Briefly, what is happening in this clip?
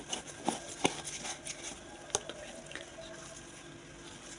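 Gloved hands handling a plastic jar of face-mask paste: scattered small clicks and taps of plastic with light rustling, a few sharper taps standing out.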